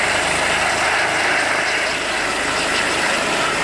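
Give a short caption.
Airbus EC145 T2 helicopter lifting off and climbing away, its twin turboshaft engines and main rotor running at high power. It is loud and steady, a high turbine whine over the rotor noise.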